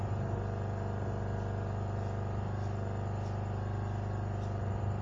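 Hot air rework station blowing steadily, a continuous hum and hiss, while it reflows the solder under an SMD power IC being refitted to a power-bank board. A few faint ticks sound over it.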